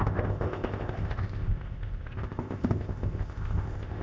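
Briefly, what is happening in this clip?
Mountain bikes riding downhill on a dry-leaf-covered dirt trail: a steady wind rumble on the microphone with tyres crackling through the leaves and the bike rattling and knocking over bumps.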